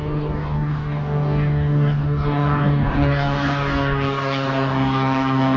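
Propeller aircraft engine running with a loud, steady drone, holding one pitch throughout, with more hiss on top from about halfway in.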